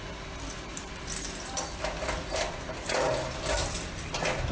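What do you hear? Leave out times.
Keys jangling and a key turning in the lock of a metal front door, with a scatter of sharp clicks and clinks.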